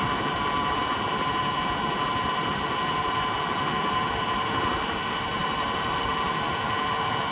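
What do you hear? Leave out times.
Volcon Grunt electric motorcycle under way at low speed: a steady electric-motor and drivetrain whine over tyre and wind noise.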